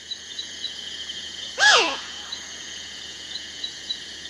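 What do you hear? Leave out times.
A steady, high-pitched insect chorus with regular short chirps, fading in and out.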